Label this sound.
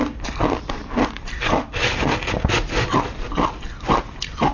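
chewing ice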